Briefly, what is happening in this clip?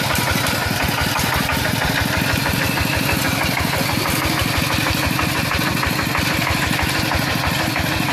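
Single-cylinder diesel engine of a Kubota two-wheel walking tractor running steadily with a rapid, even chug as it pulls a disc plough through the soil.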